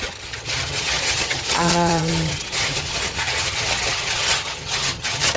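Packaging crinkling and rustling as a parcel is handled and unwrapped, with a brief hummed note from a woman about one and a half seconds in.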